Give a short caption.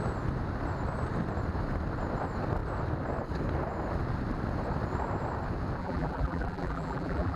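Steady rush of wind over the microphone of a camera mounted on a Bixler 2 foam RC plane in flight, mixed with the plane's electric motor and propeller running at constant throttle. A faint high whine wavers above it.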